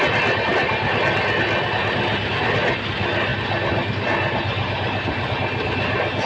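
Steel wheels of a moving train rolling on the rail at high speed, heard close beside the wheel: a loud, steady rolling rumble and rail noise. It cuts off abruptly near the end.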